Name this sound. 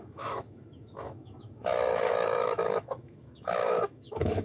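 chicken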